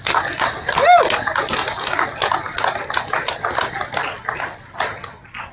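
Scattered applause from a small audience, thinning out over several seconds, with one short rising-and-falling call about half a second in.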